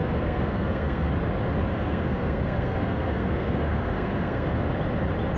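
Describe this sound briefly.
Steady, even rushing roar of a river waterfall, water pouring over the Kanawha Falls.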